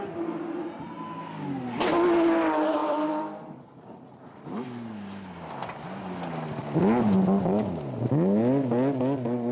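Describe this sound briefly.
Rally car engines revving hard at full throttle, their pitch climbing and dropping again and again through the gear changes.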